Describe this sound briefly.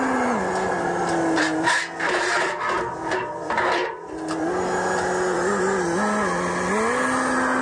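SkyTrak telehandler diesel engine working, its pitch dropping and rising several times as it is throttled up and down.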